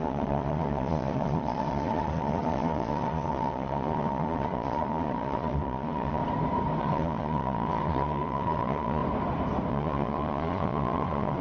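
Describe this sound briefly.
SMRT C151 metro train heard from inside the carriage as it pulls away from a station, with a steady rumble of wheels on rail. Electric traction motors whine, rising in pitch as the train gathers speed, and there are a few sharp clicks.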